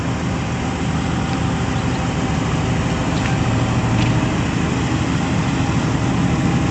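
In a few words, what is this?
excavator engine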